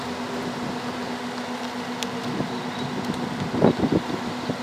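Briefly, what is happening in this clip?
Scattered scraping, crackling and knocks from asphalt shingles being cut with a utility knife and pried up off a roof deck, with boots shifting on the roof, over a steady low hum.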